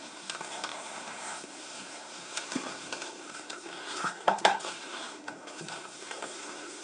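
Fingers rubbing and smearing a corn flour paste around a stainless steel bowl, a soft steady scraping on the metal, with a few light knocks against the bowl about two and a half and four and a half seconds in.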